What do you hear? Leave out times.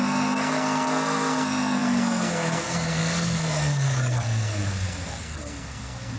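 A car engine pulling hard up a steep trial section.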